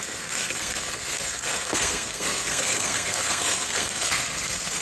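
Clear plastic bubble wrap crinkling and rustling as it is handled and pulled open by hand, with one sharper snap about two seconds in.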